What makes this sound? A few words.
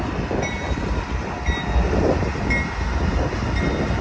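train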